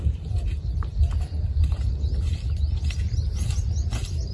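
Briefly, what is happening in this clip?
Small birds chirping faintly.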